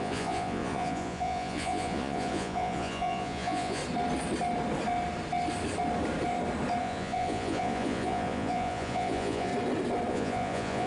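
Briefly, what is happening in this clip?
Container wagons of a freight train rolling past close by, their wheels running and clattering over the rail joints.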